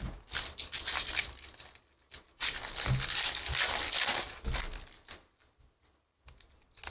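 Foil wrapper of a 2023 Panini Phoenix football card pack being torn open, tearing and crinkling in two stretches, the second louder.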